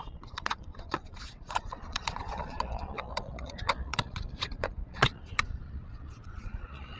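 Handling noise on the camera: irregular taps, clicks and knocks against its housing, a few a second and some sharp, over a steady low rumble.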